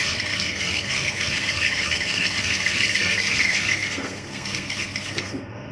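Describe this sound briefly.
Wire whisk beating curd in a steel bowl, its wires scraping the bowl in quick, even strokes.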